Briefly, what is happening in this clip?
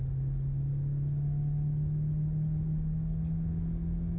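2020 Subaru WRX's turbocharged 2.0-litre flat-four engine heard from inside the cabin, pulling under steady acceleration with its note rising slowly.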